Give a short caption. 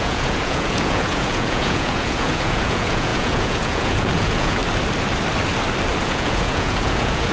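Steady rain falling, an even hiss.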